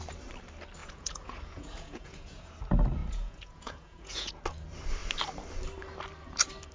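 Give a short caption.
Close-miked eating sounds of a person eating rice and fried rohu fish in curry by hand: wet chewing, lip smacks and small crunches, with fingers mixing food on the plate.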